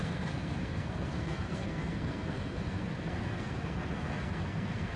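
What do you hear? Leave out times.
Mixed freight train's cars rolling steadily past on the rails.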